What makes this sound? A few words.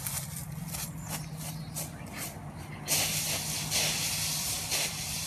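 dry leaves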